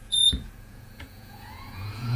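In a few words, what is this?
heat gun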